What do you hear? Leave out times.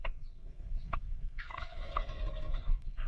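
Turkey gobbling.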